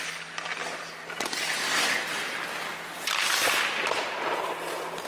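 Ice hockey goalie skate blades and leg pads scraping and sliding across the ice during a long post-to-post push, with several sharp knocks, the loudest a little over halfway through.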